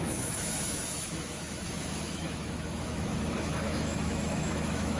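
Steady hum and hiss of factory machinery running.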